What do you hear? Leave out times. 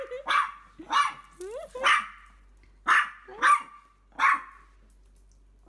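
A small dog barking in play: a quick run of about nine sharp barks.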